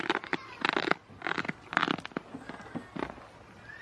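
Goats nosing and rubbing against the camera, making a run of short rustling bursts right at the microphone, about five in three seconds.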